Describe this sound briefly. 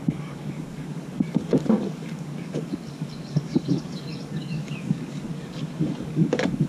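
Scattered light knocks and small splashes around a kayak on a river while a catfish is worked on a bank pole.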